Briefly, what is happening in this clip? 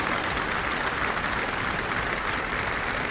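Seated audience applauding steadily.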